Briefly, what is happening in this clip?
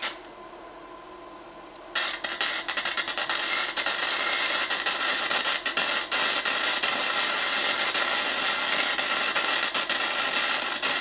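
Forney Easy Weld 140 wire-feed welder running full weld beads on steel angle iron.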